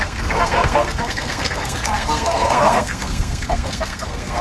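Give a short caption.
A mixed flock of Canada geese and trumpeter swans honking continuously.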